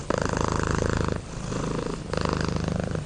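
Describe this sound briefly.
A domestic cat purring close up.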